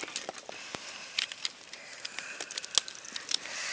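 Scattered small clicks, taps and rustles of cooking gear and packaging being handled as rice is got ready for cooking, with a cluster of sharper clicks near the end.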